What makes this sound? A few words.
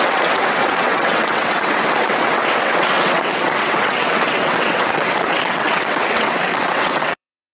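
applause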